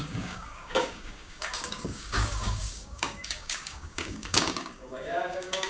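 Scattered light clicks and taps of a wall power outlet, its wires and small hand tools being handled, several separate clicks spaced irregularly over a few seconds, with a low murmur of voice near the end.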